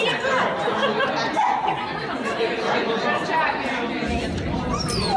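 A dog barking a few times during an agility run, the loudest bark about one and a half seconds in, over people's chatter and echoing in a large indoor hall.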